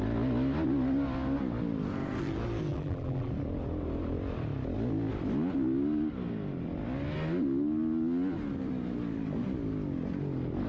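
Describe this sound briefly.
Dirt bike engine heard from on board while riding a motocross track, revving up and dropping off again and again as the throttle is opened and closed through turns and jumps.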